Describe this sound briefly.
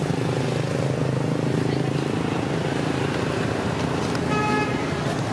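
Steady low background rumble.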